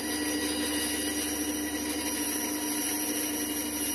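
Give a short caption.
Bandsaw running steadily, its blade cutting through an aluminium disc, a steady motor hum under the high hiss of the cut.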